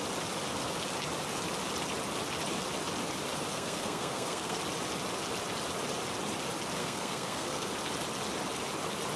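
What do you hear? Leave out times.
Steady rain falling on leafy foliage: an even hiss of countless drops with occasional sharper single drops.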